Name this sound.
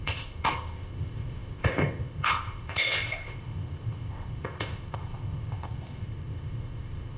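spoon and bowl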